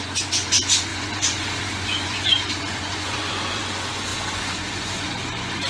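Steady low hum of running aquarium equipment such as air pumps and filters, with a few faint high clicks and short squeaks in the first half.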